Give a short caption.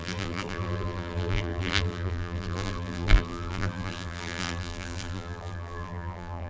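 A distant emergency-vehicle siren on a slow wail.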